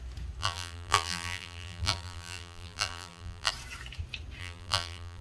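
Plastic spoon tossing diced green mango in a bowl, with sharp clicks about every half second to a second as the spoon knocks against the bowl, and wet stirring between.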